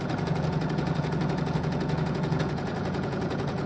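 Small domestic sewing machine running steadily at speed, its needle stitching at about ten strokes a second during free-motion thread painting with heavy 30- and 12-weight thread.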